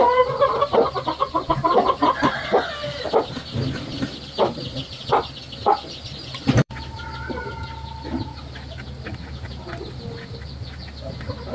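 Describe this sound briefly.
Chickens clucking, with short metallic clicks and knocks from hand tools on a small trimmer engine.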